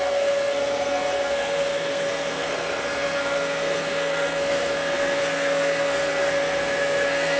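Monarch 10EE toolroom lathe with a solid-state inverter variable speed drive running, its spindle turning at around 500 RPM: a steady whine over an even hum, smooth and quiet.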